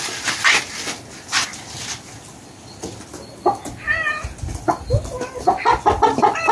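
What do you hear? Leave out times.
Domestic hens clucking.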